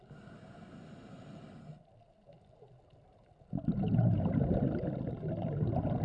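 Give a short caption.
Scuba diver breathing through a regulator underwater: three long rushes of exhaled bubbles, and in each gap between them a short hiss of an inhalation through the regulator.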